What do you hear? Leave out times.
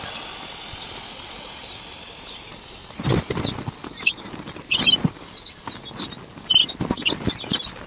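Sped-up, ten-times-fast sound of a large vinyl inflatable being squashed and deflated under a person's weight: rustling thumps.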